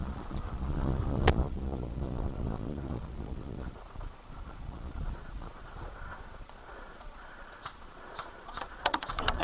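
Rustle and rumble of a player's gear and movement picked up by a hat-mounted camera, loudest in the first few seconds with one sharp click. A quick run of sharp clicks comes near the end.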